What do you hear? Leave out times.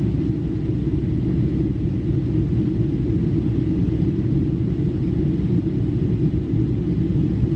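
Steady, deep cabin roar of a Boeing 757-200 jetliner climbing after takeoff, heard from a seat over the wing: engine and airflow noise.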